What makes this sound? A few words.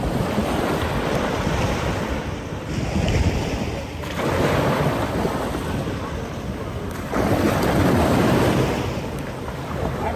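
ocean waves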